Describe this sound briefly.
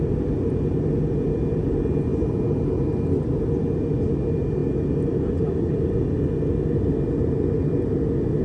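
Airplane cabin noise in flight: a steady low roar, with a faint high whine above it.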